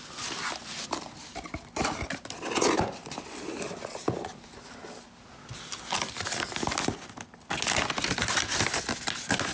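Foam packing peanuts and a cardboard box being handled, with scattered light knocks and rustles. From about seven and a half seconds in, a folded paper insert crinkles steadily as it is opened out.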